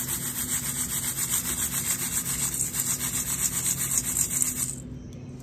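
Quick, even rubbing or scraping strokes, several a second. They stop abruptly about four and a half seconds in.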